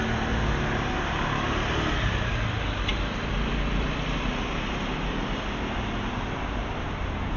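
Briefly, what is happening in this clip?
Road traffic: motor vehicle engines running and passing steadily, with a deep engine hum throughout.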